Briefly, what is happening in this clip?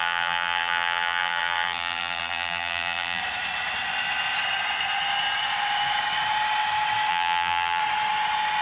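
Sound-equipped model diesel locomotive running, its Soundtraxx Tsunami decoder playing a diesel engine sound through the onboard speaker, mixed with a steady motor and gear whine.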